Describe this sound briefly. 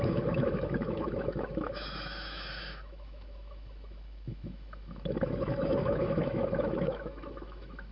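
Scuba diver breathing through an open-circuit regulator underwater.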